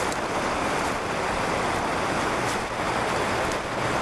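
Steady rush of a river running high over rapids.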